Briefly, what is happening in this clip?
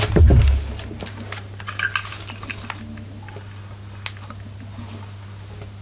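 Husqvarna 44 chainsaw's housing and ignition coil being handled with gloved hands.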